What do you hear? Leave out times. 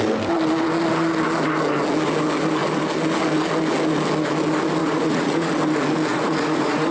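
Hand-held immersion blender motor running as it purées whole peeled tomatoes into sauce.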